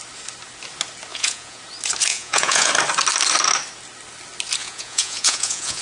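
Kapton tape pulled off its roll: a short rasp at the start, then a longer ripping peel about two seconds in that lasts over a second, followed by light clicks of handling.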